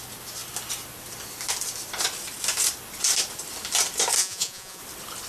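Flashlight packaging being handled: a scattering of short paper and plastic rustles and crinkles, mostly between about one and a half and four seconds in, as a folded instruction leaflet is taken out and opened.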